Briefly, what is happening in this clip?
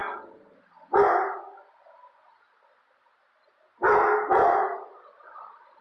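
A dog barking in five loud barks.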